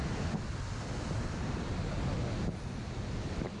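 Fast creek water rushing over rapids, with wind buffeting the microphone.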